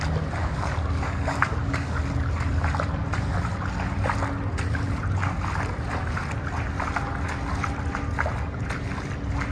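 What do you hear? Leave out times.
Steady low rumble and hiss inside a concrete tunnel, with a faint hum that comes and goes and many small ticks and scuffs throughout.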